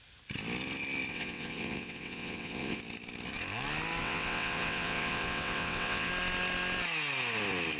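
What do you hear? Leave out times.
Komatsu 24cc two-stroke brush cutter engine starting.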